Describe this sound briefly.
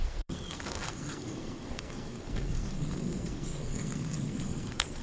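Outdoor countryside ambience.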